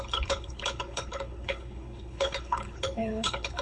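Metal spoon stirring beef bouillon base into hot water in a glass Pyrex measuring cup, clinking against the glass in quick irregular taps.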